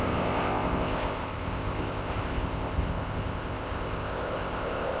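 Motorcycle riding at speed: wind rushing over the microphone, with the Yamaha XSR 700's parallel-twin engine running steadily underneath. A faint steady engine tone comes through near the end.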